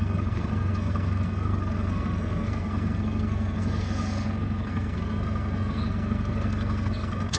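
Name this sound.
boat engine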